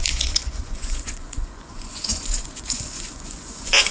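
Plastic bubble wrap crinkling and crackling under the hands as a wrapped paperback is handled. The crackles are short and irregular, with a louder sharp crack at the very end.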